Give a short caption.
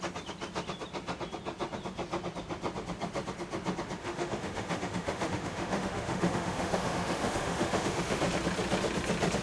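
Narrow-gauge steam locomotive working hard uphill, its fast, steady exhaust beats growing louder as it approaches.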